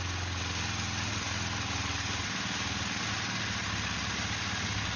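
1981 Honda CB750's air-cooled DOHC inline-four engine running loud and steady, its note shifting slightly about halfway through.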